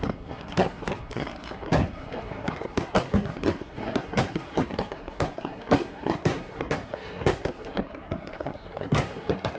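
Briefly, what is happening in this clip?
A dense fireworks barrage.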